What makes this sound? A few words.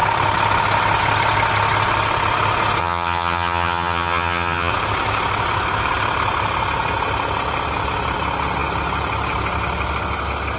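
diesel engine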